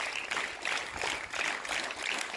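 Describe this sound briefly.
Applause from a large group of schoolchildren clapping their hands, dense and steady.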